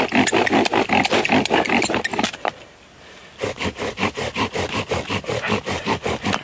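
A homemade wooden bow drill spindle is being sawn back and forth against a cedar fireboard. Each stroke gives a short scraping squeak, about five strokes a second. The strokes pause briefly about two and a half seconds in, then start again and end with a sharp click near the end. The top of the spindle turns in a bearing block greased with pepperoni, and the cedar is not giving the shavings a fire needs.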